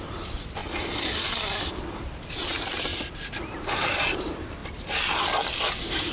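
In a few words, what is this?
rustling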